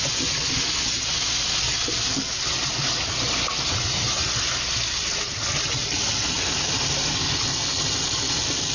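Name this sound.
water tap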